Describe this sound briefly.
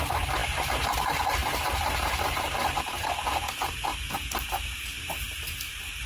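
Wooden stick scraping and tapping on a plastic lid while epoxy is scooped and stirred.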